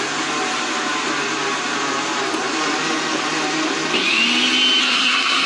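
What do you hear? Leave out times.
Electric grinder motor running at full speed, grinding roasted peanuts into paste.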